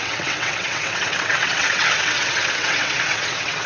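Hot oil sizzling in a kadhai with cumin seeds and green peas as cooked rice is stirred in with a steel spatula: a steady sizzle with light crackling. It cuts off abruptly at the very end.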